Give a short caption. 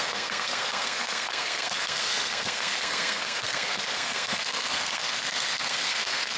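Rain falling on rainforest foliage.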